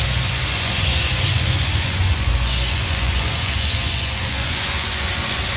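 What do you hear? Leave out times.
Handheld electric power tool grinding on the steel bars of a window grill: a steady, harsh hissing grind over a low motor hum.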